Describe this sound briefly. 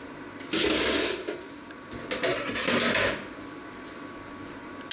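Metal cutlery and kitchenware clattering as they are picked up and set down, in several short bursts.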